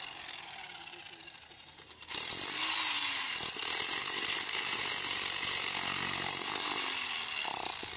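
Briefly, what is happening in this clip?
Corded electric demolition hammer chiselling into a concrete slab, hammering steadily.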